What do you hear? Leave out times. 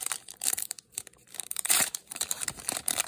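Foil wrapper of a Pokémon booster pack being crinkled and torn open by hand.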